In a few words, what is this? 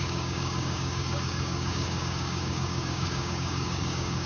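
boat engine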